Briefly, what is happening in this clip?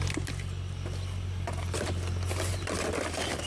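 Plastic bottle traps and a plastic basket being handled.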